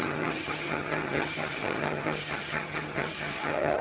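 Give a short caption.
NSWGR C17 class steam locomotive working hard up a grade, with a steady beat of exhaust chuffs.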